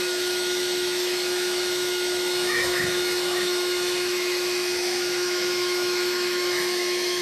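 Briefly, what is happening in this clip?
MECO cordless handheld vacuum motor spinning up.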